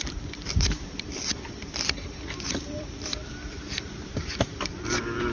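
Small knife whittling a wooden stick, an irregular string of short scraping cuts as shavings come off. Near the end a drawn-out, wavering call sounds.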